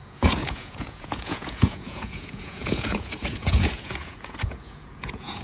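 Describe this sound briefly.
Cardboard shipping box being handled and opened by hand: irregular scraping, rustling and knocks as the packed food grinder is unpacked.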